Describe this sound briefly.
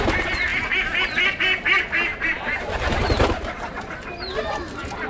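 Chickens and pigeons calling in a rooftop coop: a quick run of pitched clucking calls.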